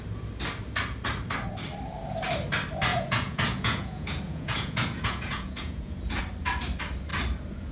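A dove cooing softly in the background, a couple of low rounded coos a few seconds in, under a rapid, irregular run of sharp ticks, several a second, that are the loudest sound.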